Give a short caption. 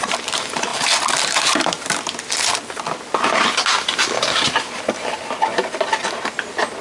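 Foil wrappers of Panini Prestige football card packs crinkling and rustling in irregular bursts as the packs are pulled out of the box and stacked.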